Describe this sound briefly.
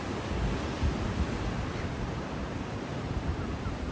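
Ocean surf breaking and washing ashore, with wind rumbling on the microphone in irregular gusts.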